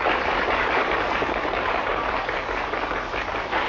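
Swimmers splashing hard through the water in a race, a dense spatter of splashes mixed with crowd noise.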